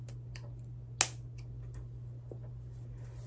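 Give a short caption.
Scissors snipping through braids: a few sharp snips.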